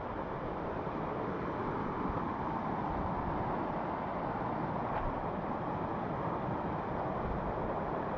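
Waterfall's falling water: a loud, steady rushing hiss.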